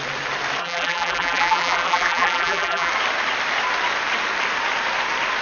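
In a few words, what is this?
audience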